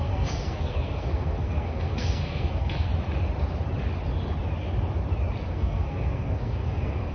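A bird calling over and over in short, falling notes, about one every half second or so, over a low steady rumble. Two sharp clicks come about half a second and one and a half seconds in.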